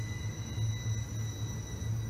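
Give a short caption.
Union Pacific autorack freight train rolling around a tight loop curve: a steady low rumble with the wheel flanges squealing in long high tones that come and go.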